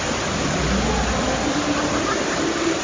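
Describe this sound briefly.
Steady rush of water in an indoor waterpark wave pool, with the faint voices and shouts of people in the pool.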